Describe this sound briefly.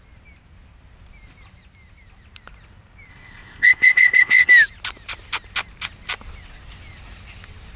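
A person whistling to call a puppy.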